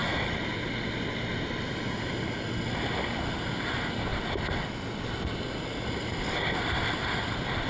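Steady rush of a waterfall pouring into a pool, with a few sharp clicks a little under halfway through.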